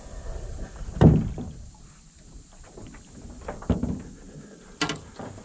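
Three hollow knocks and thumps on an aluminum jon boat. The loudest is about a second in, a lighter one comes a little past the middle, and a sharp click with a brief ring follows soon after.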